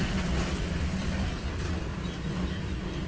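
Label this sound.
background rumble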